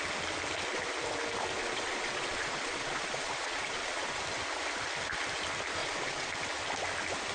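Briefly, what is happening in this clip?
Steady rain falling, with many individual drop hits ticking through it.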